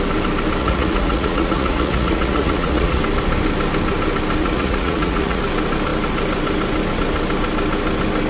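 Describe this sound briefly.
2007 Honda Accord's 2.4-litre four-cylinder engine idling steadily with the AC compressor engaged and the radiator cooling fans running, heard from the engine bay while the AC system takes its R134a charge.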